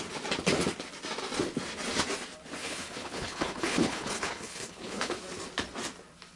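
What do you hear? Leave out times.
Cardboard shipping box being torn open by hand.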